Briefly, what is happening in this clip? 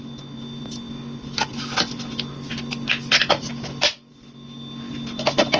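Plastic clicks and taps of a Keurig single-serve coffee maker being worked: the brewer lid lifted and shut over a coffee pod and buttons pressed, over a steady low hum.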